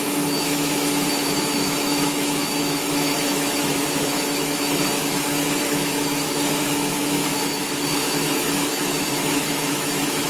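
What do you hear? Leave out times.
Electric stand mixer running steadily, a loud motor whine over a hiss.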